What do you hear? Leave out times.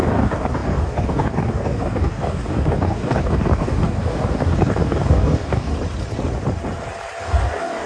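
Wind rushing over the microphone above the engine of an abra water taxi under way.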